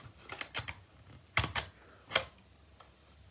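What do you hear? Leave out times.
Irregular sharp metallic clicks and taps of tools knocking and prying at a small tin toy car.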